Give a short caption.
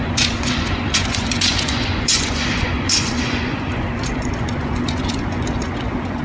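Steady low hum of ventilation fans in a large fabric-domed hall.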